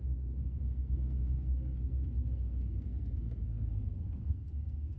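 Kombi camper van driving, a steady low engine and road rumble.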